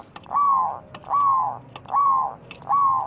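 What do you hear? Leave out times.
Zebra dove (perkutut) cooing: quick runs of soft notes.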